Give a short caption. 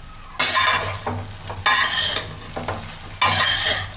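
Flat metal spatula scraping and tossing egg fried rice in a large aluminium kadai.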